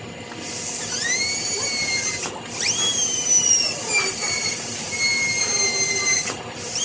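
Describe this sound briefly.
Dental high-speed handpiece whining in four bursts as it drills a practice tooth on a manikin.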